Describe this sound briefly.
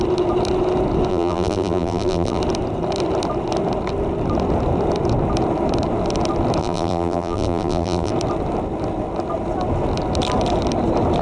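A bicycle rolling along an asphalt street, picked up by a camera mounted on the bike. Steady tyre and drivetrain noise with a faint hum runs throughout, broken by scattered clicks and rattles from bumps in the road.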